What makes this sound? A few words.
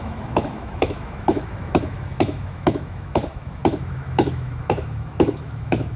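chopping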